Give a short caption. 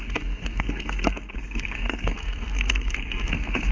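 Bicycle ridden fast along a dirt forest singletrack, heard from a camera mounted on the bike: wind rumbling on the microphone and the continuous rattling and clicking of the bike over the rough trail.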